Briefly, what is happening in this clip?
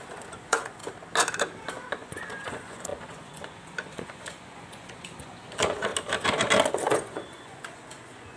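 Four bursts of clattering and rattling from an opened split air-conditioner indoor unit. Its cross-flow blower wheel sits loose on a worn rubber mount and is noisy when it turns.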